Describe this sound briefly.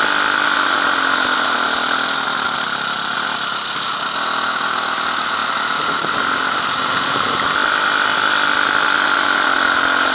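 Off-road motorcycle engine running under way, its revs rising and falling again and again, with a steady rush of wind over the microphone.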